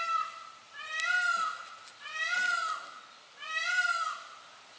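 Indian peafowl calling: four loud, cat-like calls about one every 1.3 seconds, each rising and then falling in pitch.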